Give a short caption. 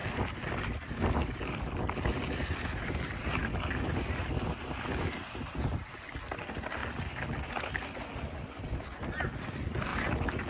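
Wind buffeting the microphone and knobby tyres rolling over a dirt trail as a Kona Process full-suspension mountain bike is ridden fast downhill.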